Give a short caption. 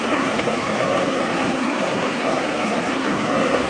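A shallow rocky stream rushing over boulders in small rapids.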